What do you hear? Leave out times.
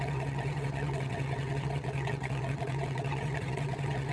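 Suzuki 150 outboard motor idling steadily, pushing a center-console boat slowly through the water as a low, even hum.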